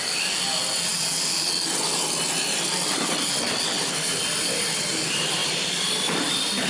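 R/C monster trucks' electric motors and geartrains whining at full speed across a concrete floor. The whine rises in pitch near the end.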